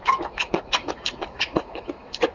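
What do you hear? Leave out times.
Mouth sounds of someone eating curry and rice on a close microphone.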